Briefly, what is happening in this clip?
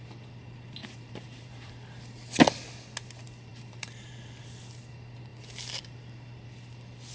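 Handling sounds as a hardcover book is lifted out of a cardboard shipping box.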